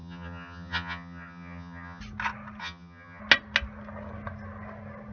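Small, sharp metallic clicks and taps, the two loudest close together about three and a half seconds in, as the oil drain plug is worked loose and pulled from a Honda GX390 engine. Under them is a soft, steady trickle as the engine oil starts to run out of the drain hole.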